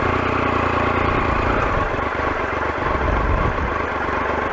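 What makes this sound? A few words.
motorcycle engine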